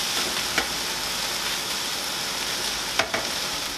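Rabbit meat and vegetables sizzling steadily in a non-stick frying pan over a gas flame, stirred with a spatula that taps the pan twice, about half a second in and near the end.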